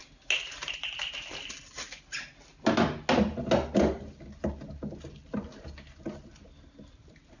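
Plastic clicks and knocks as a refrigerator water filter cartridge is pushed and twisted into its housing inside the fridge, with a high squeak about half a second in and a cluster of loud knocks about three seconds in.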